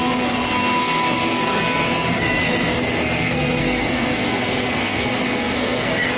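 Hydraulic press power pack, its electric motor and pump, running with a steady hum and a faint higher whine as the ram is lowered for a deep-drawing stroke.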